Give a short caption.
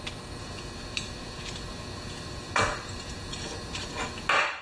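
Small metal tools clicking against a lawnmower carburetor on a steel workbench.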